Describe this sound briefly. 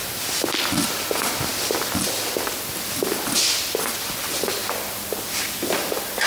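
Irregular footsteps and small knocks, with a few brief paper-like rustles, as a document is handled and signed at a table.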